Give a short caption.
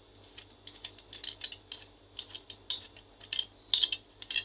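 Light, irregular clicks and rattles of a metal motorcycle phone holder being handled, with its clamp's adjusting knob being turned by hand.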